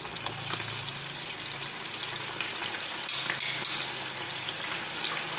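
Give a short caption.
Thin mẻ (fermented rice) sauce frying in a pan over a gas flame, a steady soft sizzle while it is stirred.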